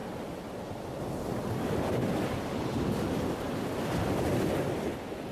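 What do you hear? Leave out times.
Pacific Ocean surf washing against a rocky outcrop.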